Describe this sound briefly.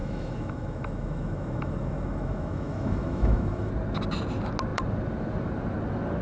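Car driving, with a steady low road and engine rumble. A few sharp clicks and knocks break through it.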